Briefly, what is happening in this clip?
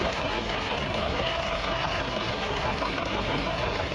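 An engine idling steadily.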